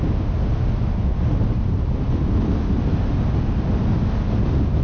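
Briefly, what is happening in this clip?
Steady low rumble of wind buffeting the action camera's microphone, mixed with tyre and road noise from the car it rides on as it drives along.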